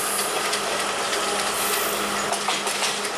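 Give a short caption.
Sri Lanka Railways diesel multiple unit passing close by: a steady diesel engine note under loud running noise and the clicking of wheels over rail joints.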